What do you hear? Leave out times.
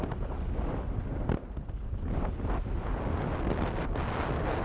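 Wind buffeting a helmet-mounted GoPro's microphone as a mountain bike descends a dirt trail at speed, mixed with the rumble of tyres on loose, freshly cut dirt and frequent short rattles and knocks from the bike over bumps.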